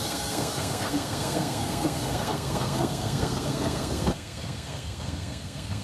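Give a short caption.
SE&CR C class 0-6-0 steam locomotive No. 592 starting away: a hiss of steam that builds up.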